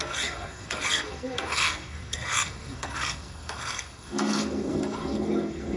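Spatula stirring and scraping eggs as they fry in a hot pan, in repeated strokes over a sizzle. A steady low hum comes in about four and a half seconds in.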